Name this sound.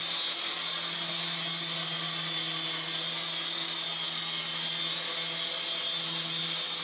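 RC helicopter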